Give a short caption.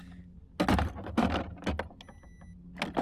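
Handling a just-caught largemouth bass: two bursts of rattling and thrashing as the fish shakes and the hook and lure are worked free.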